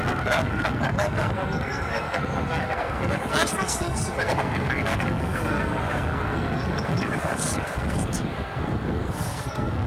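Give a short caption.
Jet airliner's engines rumbling loudly during the landing rollout, with a thin steady whine running over the low rumble.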